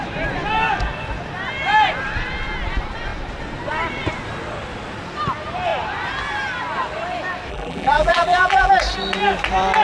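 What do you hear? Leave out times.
Players and onlookers shouting and calling across an outdoor football pitch, distant and overlapping.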